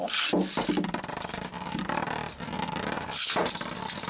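Two metal-wheeled Beyblade spinning tops are launched into a clear plastic stadium. A sharp pull-and-release burst comes just after the start, then the tops spin, whirring and rattling steadily as they grind against the plastic floor. A louder burst of noise comes near the end.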